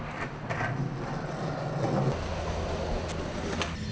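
Skateboard wheels rolling over pavement, a steady rumble that shifts lower a little past two seconds, with a few sharp clacks of the board.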